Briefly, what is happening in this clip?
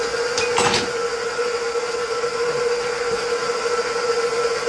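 Stand mixer motor running steadily with a constant hum, beating cake batter in a steel bowl.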